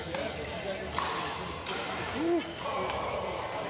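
Pickleball paddles popping against a plastic ball during a rally, a few sharp hits echoing in a large gym hall. About halfway through comes a brief rising-and-falling squeak, the loudest sound, over a murmur of voices.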